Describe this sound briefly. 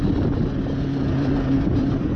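Yamaha motocross bike's engine being ridden hard, its pitch revving up and dropping back again and again with the throttle through the course.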